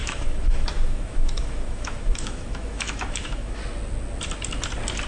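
Computer keyboard being typed on: quiet, irregular keystrokes as a short word or two is typed.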